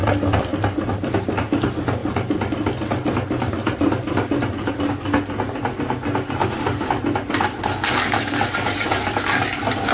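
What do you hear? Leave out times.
Meat grinder running steadily with a constant mechanical hum while it crushes whole eggs, shells crackling densely as the mash is forced through the plate.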